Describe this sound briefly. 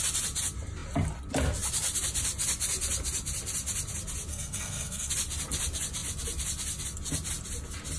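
Salt shaken from a canister and rubbed by hand over a raw sea mullet's skin.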